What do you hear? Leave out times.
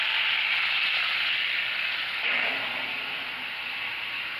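Whole chicken sizzling in hot oil and pan juices in a stainless steel skillet as it is turned.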